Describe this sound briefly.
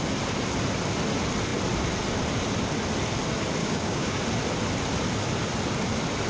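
Floodwater rushing down a street as a fast torrent, mixed with heavy rain falling: a loud, steady rush of water with no breaks.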